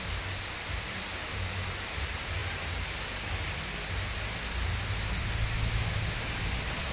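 Heavy rain falling steadily, an even hiss, with a low rumble underneath that grows louder about four and a half seconds in.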